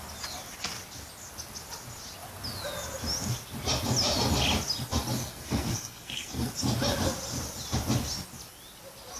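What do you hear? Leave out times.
Irregular outdoor rustling and scuffing.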